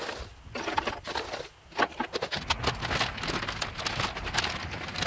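Charcoal briquettes poured into the steel firebox of an offset smoker, clattering onto the grate in a dense run of small knocks from about two seconds in.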